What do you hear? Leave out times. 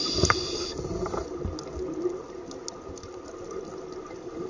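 Scuba diver breathing through a regulator underwater: a sharp hiss on each inhalation and a rumbling burst of exhaled bubbles on each exhalation. Slow breaths, about four in all.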